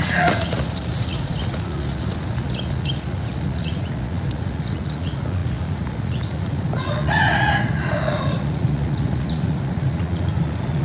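A rooster crowing twice, once right at the start and again about seven seconds in, with short high chirps between the crows.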